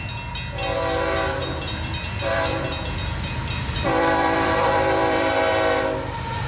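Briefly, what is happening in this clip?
Railroad crossing bell ringing steadily as a freight train approaches.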